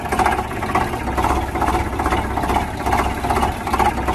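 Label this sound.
vehicle engine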